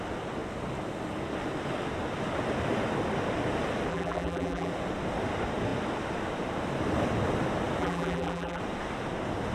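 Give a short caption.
Mediterranean surf breaking and washing up a beach.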